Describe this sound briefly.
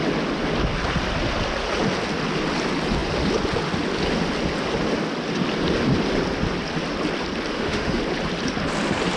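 Rushing river water with wind buffeting the microphone.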